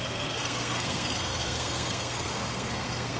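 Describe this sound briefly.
Steady background hum and hiss with no distinct event: a constant low hum under an even hiss.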